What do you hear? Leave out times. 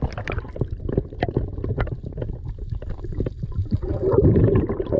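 Water noise picked up by a camera underwater: a steady low rumble with recurring gurgling swells and scattered sharp clicks and knocks.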